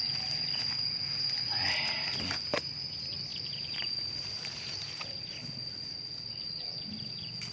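A continuous high-pitched insect trill, steady throughout, with a brief rustle about one and a half seconds in and a single sharp click about two and a half seconds in.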